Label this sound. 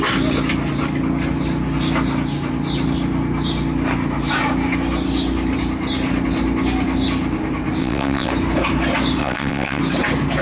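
dog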